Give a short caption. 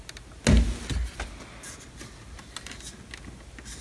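A black plastic TV speaker box being handled and worked loose from the TV's sheet-metal back chassis: scattered knocks, clicks and scrapes of plastic on metal.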